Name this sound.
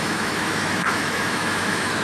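e-cigarette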